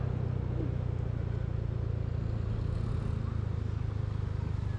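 A vehicle's engine running at a steady low hum while driving along, with even road noise underneath.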